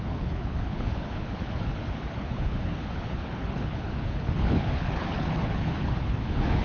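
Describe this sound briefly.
Steady rushing noise of wind on the microphone mixed with flowing water from the river and waterfalls below.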